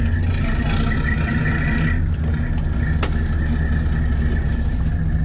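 A fishing boat's engine running steadily at idle, a low drone, with one sharp click about three seconds in.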